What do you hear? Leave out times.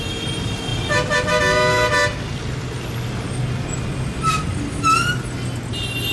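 Street traffic.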